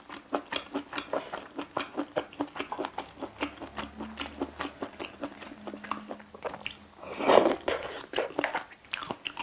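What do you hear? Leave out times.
Close-miked chewing of spaghetti with shrimp and mushrooms: steady rapid wet mouth clicks.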